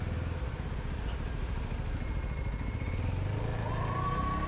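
CFMoto 250NK motorcycle under way: its single-cylinder engine running steadily with rough wind and road noise. A steady high tone comes in about three and a half seconds in.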